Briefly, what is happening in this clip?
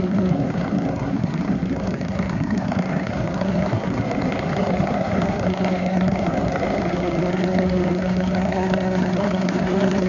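Case Model C tractor's four-cylinder engine running steadily under load while pulling a plough through sticky soil.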